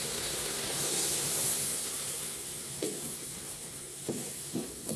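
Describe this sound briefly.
Pork pieces sizzling in a hot aluminium wok.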